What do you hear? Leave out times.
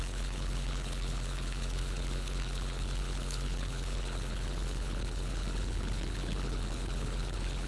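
Car engine idling steadily, heard from inside the cabin: a constant low drone.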